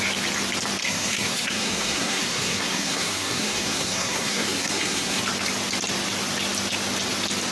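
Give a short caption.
Cat chewing cabbage from a saucer: soft, irregular wet clicks and smacks of its mouth, over a steady low hum.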